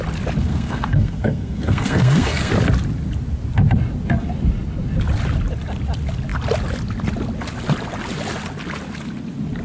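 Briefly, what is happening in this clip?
Water splashing and slapping around a fishing kayak while a hooked fish is fought on rod and reel, over a steady low rumble, with scattered knocks and clicks.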